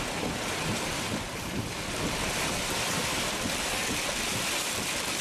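Heavy thunderstorm rain and strong wind beating on a vehicle's roof and windshield, heard from inside the car as a steady, unbroken rush.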